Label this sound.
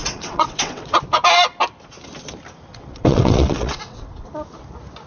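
chicken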